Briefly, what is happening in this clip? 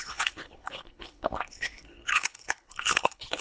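Ice discs being bitten and chewed, with crisp, dense crunching and crackling that keeps going without a break.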